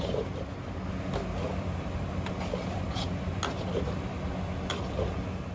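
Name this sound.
stirring utensil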